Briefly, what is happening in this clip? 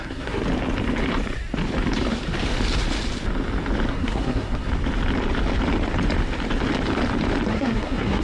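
Kona Process X mountain bike descending rough singletrack at speed: wind buffeting the action camera's microphone over the hiss of tyres on dirt and rock, with the bike knocking and rattling over bumps.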